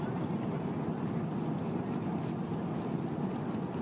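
Steady cabin noise of an Airbus A350-900 airliner in flight, a dense low rumble. From about halfway, faint light clicks from a plastic water cup being handled on the meal tray.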